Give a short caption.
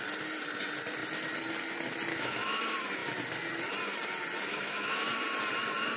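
Electric hand mixer beating cake batter in a glass bowl.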